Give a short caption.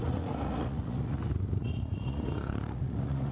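Motorcycle and quad bike engines running as a slow procession rides past, a steady low rumble.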